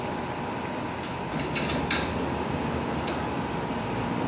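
A few small, faint metal clicks as a nut and washer are fitted by hand onto the bevel-lever bolt of a Bosch CM10GD miter saw; the sharpest click comes about two seconds in.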